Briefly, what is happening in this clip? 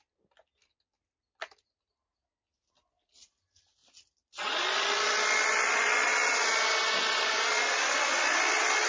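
Titan long-reach hedge trimmer running steadily as its blades cut the top of a hedge.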